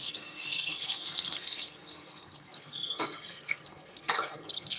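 Coconut milk poured from a steel bowl into a stainless steel pot of masala, a steady splashing pour that is strongest in the first two seconds. Later a few sharp clinks of a slotted ladle against the pot as the milk is stirred in.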